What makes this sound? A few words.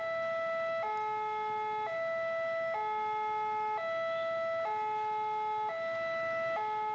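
level crossing alarm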